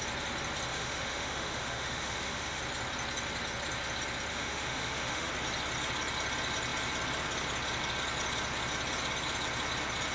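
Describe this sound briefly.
KiHa 261 series diesel multiple unit idling, a steady low engine hum.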